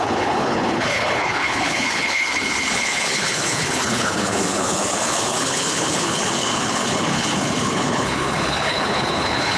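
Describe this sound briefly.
Jet airliners on landing approach passing low overhead one after another, a continuous loud jet-engine noise.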